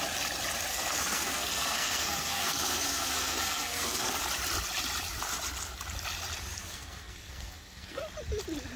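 Wake waves from a passing boat washing against the riverbank: a steady rushing splash of water, fuller in the first half, over a low rumble.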